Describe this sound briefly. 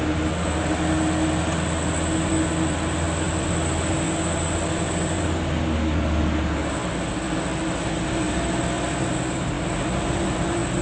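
Car cabin noise while driving: a steady engine drone and road rumble.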